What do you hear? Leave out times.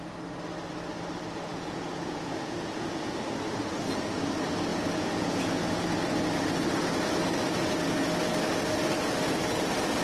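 Freight train led by two MLW diesel locomotives approaching and passing.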